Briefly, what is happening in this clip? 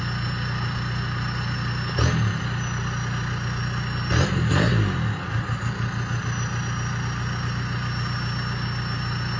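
Volkswagen MK4 Jetta's 1.9 L TDI four-cylinder turbodiesel idling steadily just after a cold start, heard at the exhaust tip.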